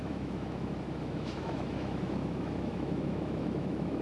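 Wright R-3350 radial piston engines of a Lockheed L-1049H Super Constellation running steadily, heard from inside the passenger cabin as the propellers turn beside the window.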